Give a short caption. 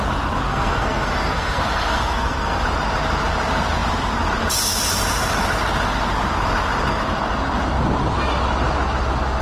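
Steady, loud road traffic noise from passing vehicles, heaviest in the low rumble.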